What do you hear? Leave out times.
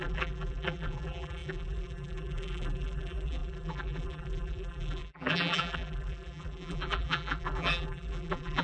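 Steel parts and hand tools clinking and tapping on and off while a new prop shaft is fitted into an excavator's final drive, over a steady low hum.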